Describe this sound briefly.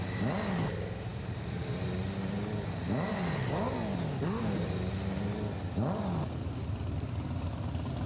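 Motorcycles riding past one after another, each engine's pitch rising and falling as the riders open and ease the throttle.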